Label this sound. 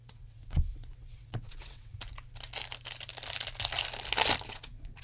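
foil wrapper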